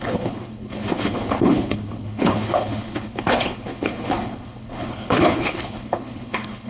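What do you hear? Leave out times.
Cardboard packaging being handled: a box slid out of its sleeve and opened, with rustling scrapes and several sharp knocks of cardboard.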